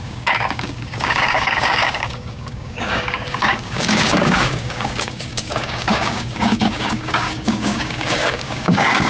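Wet refractory mud being scooped by hand from a bucket and smeared and smoothed over a metal wheel rim: irregular bouts of scraping and rubbing.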